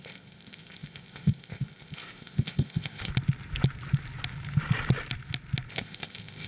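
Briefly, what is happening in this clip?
Riding down a powder-covered slope.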